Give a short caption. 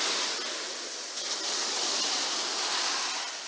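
Ocean surf: small waves breaking and foam washing up over the sand.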